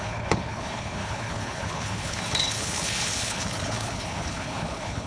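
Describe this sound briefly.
Blue crab, prawns and noodles sizzling in a hot wok over a steady low hum, with a sharp click now and then as the spatula strikes the wok.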